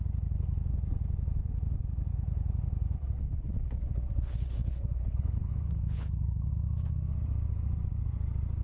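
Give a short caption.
Motorcycle on the move, recorded from the bike: heavy wind rumble on the microphone over the engine, whose pitch climbs and drops as the rider works the throttle.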